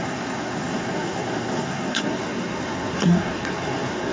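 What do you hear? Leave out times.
Stepper motor driven by a freshly repaired stepper driver, making short moves: each run is a steady low hum of a few held tones, with a faint high whine in the first one, showing the driver is working. Three sharp clicks fall between the runs.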